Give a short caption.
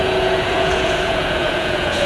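An electric train approaching and slowing. Its motor whine is several tones that fall slowly in pitch, over a rumble that grows gradually louder.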